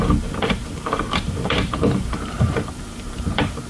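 Light, irregular clicks and taps of fingers handling and hand-threading an Allen cap bolt through the hatch glass into a rear glass hinge, several small knocks a second.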